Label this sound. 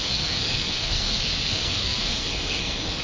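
insects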